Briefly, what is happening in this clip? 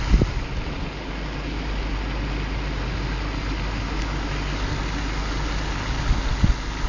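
Steady rushing background noise with a low rumble, broken by a few brief knocks.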